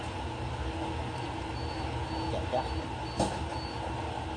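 Steady low mechanical rumble, with a single sharp knock about three and a half seconds in.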